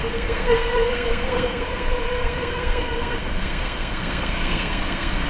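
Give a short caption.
Steady rumble and road noise of vehicles in traffic, heard from a moving vehicle.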